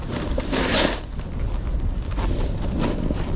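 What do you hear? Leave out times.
Wind rushing over the microphone of a snowboarder riding downhill, with a steady low rumble. The board's edges scrape across the snow in hissing surges.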